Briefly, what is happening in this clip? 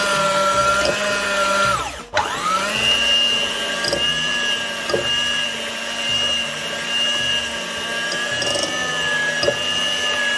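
Hand-held electric mixer with twin wire beaters running steadily as it beats eggs and sugar in a bowl.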